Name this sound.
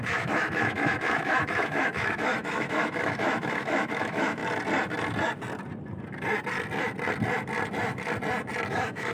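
bar on stake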